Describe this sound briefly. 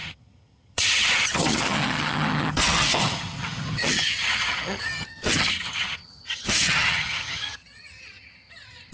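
Rifle shots, one after another, some twenty of them: each sharp report trails off briefly, and several are cut off suddenly before the next.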